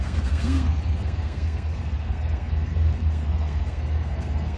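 Steady low rumble of a car's engine and road noise.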